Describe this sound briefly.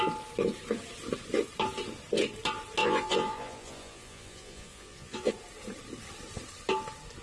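Onions frying in hot oil in a metal cooking pot over a wood fire, a steady sizzle.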